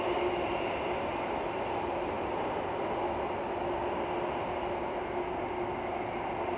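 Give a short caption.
SMRT Circle Line Alstom Metropolis C830 train running between stations, heard from inside the passenger car with the doors closed: a continuous rolling rumble of the train under way.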